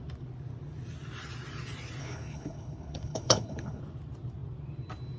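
Rotary cutter blade rolling along the edge of an acrylic quilting ruler, slicing through cotton fabric on a cutting mat: one soft rasping cut lasting about a second and a half. A sharp click follows about midway, then a few light taps, over a steady low hum.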